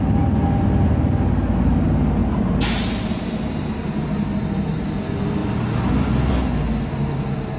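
Cabin noise of a CNG-powered MAN Lion's Classic city bus under way: a steady low drone from the drivetrain, with the rear differential's whine that the uploader calls noisy. About two and a half seconds in, a hiss comes in suddenly and carries on.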